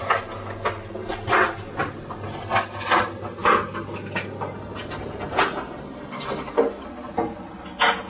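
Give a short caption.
Kitchen knives cutting bell pepper and zucchini on plastic cutting boards.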